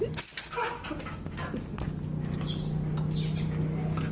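A pet dog gives a short, high whine about half a second in, amid scuffling and handling clicks as it plays close to the phone. A steady low hum sets in about two seconds in.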